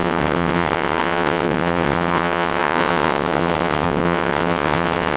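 Jacket fabric rubbing and buffeting over a pocket-held camera microphone as the wearer walks, a loud rushing noise that swells and eases.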